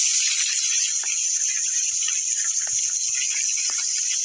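Bacon and Black Forest ham sizzling in a frying pan on a high flame: a steady loud hiss with scattered small pops and crackles.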